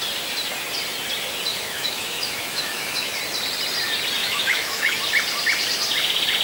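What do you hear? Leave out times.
Songbirds singing at the waterside.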